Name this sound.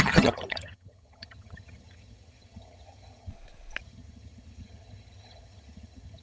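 water splash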